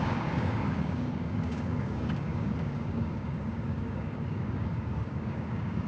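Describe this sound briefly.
DAF XF truck cruising, heard from inside the cab: a steady low diesel-engine drone with tyre and road noise.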